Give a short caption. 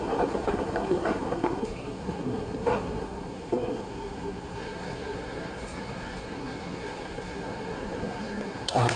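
Restaurant kitchen work.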